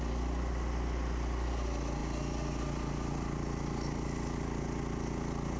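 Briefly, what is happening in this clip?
Portable bandsaw sawmill's engine running steadily under load as the band blade saws along a black cherry log.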